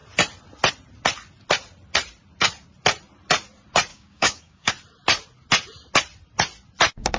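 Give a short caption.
Aluminium drink cans being crushed flat with a wooden block.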